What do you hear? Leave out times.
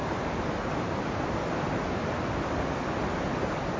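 Fast-flowing mountain river rushing over rocks and rapids.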